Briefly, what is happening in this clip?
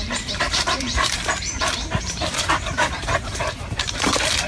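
A dog panting in quick, excited breaths.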